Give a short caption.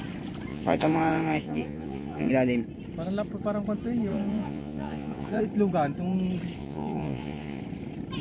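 People talking in short, broken exchanges over a steady background of wind and water noise.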